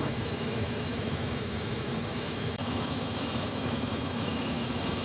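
Steady aircraft turbine noise: a constant high whine over an even broad rumble.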